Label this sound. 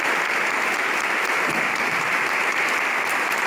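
crowd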